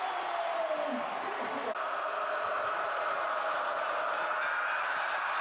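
Large football stadium crowd cheering a home-team touchdown, a dense, steady din of many voices. There is an abrupt edit about one and a half seconds in, after which the crowd noise carries on and swells slightly toward the end.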